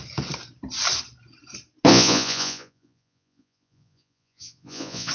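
Knocks and rustling from something handled close to the microphone, in short bursts. The loudest bump comes a little over one and a half seconds in, followed by a brief quiet and more bumps near the end.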